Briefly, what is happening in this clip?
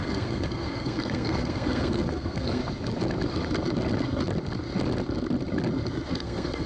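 Dog sled gliding over a snowy trail: a steady scraping of the runners on snow, broken by frequent sharp clicks and knocks from the sled.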